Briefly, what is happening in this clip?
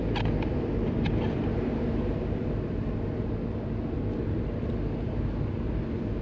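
A truck engine idles steadily in the background, with scattered sharp metallic clanks and clicks as a winch bar works the trailer's strap winches to loosen the load straps.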